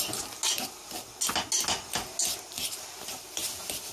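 Metal fork mashing boiled potatoes in a stainless steel pot, scraping and clicking irregularly against the bottom and sides. The sound stops abruptly near the end.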